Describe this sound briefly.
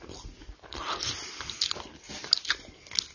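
Close-miked chewing and crunching of crispy pizza.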